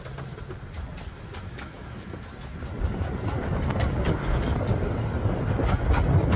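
15-inch gauge miniature railway train running on its track: a low rumble with clattering wheel clicks, growing louder about halfway through.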